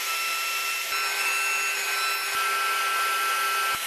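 Shaper Origin handheld CNC router running and milling a pocket into wood, a steady high-pitched whine with cutting noise.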